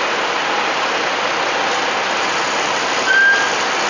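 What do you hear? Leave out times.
Double-decker bus standing with its engine idling: a steady, even running noise.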